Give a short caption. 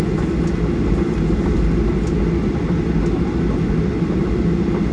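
Steady low rumble inside the cabin of a Boeing 737-800 airliner, from the engines and the aircraft in motion. It holds an even level, with no rise or fall in pitch.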